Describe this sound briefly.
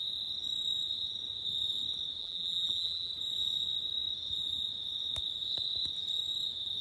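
A steady insect chorus: one continuous high-pitched trill that holds level throughout.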